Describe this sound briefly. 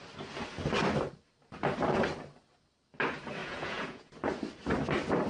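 Large sheets of paper rustling and crackling as hands handle them and press them around a stick frame, in four or five separate spells of rustling.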